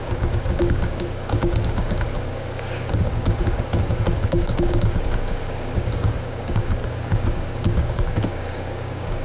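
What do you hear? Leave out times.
Typing on a computer keyboard.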